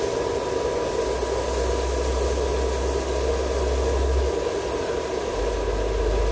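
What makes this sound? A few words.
hum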